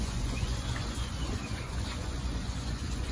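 Steady wet-weather outdoor hiss from rain-soaked ground and water running along the pavement, with a faint short whistle about half a second in.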